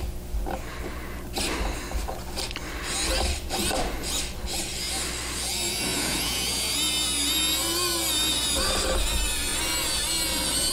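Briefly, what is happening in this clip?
A Fanttik NEX E1 Pro mini electric precision screwdriver working a screw in a plastic winch housing. Light clicks and handling noise come first.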